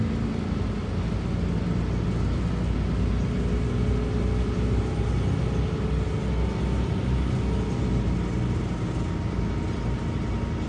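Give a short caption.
Scania DC9 nine-litre six-cylinder diesel of a Scania K94UB bus running under way, heard from inside the bus, with a ZF five-speed automatic gearbox.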